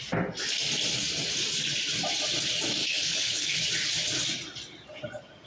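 Kitchen sink tap running steadily for about four seconds and then shut off, with a sharp knock just before the water starts.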